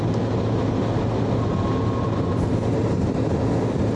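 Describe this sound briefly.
Steady road and tyre noise with a low drone, heard from inside the cabin of a moving car.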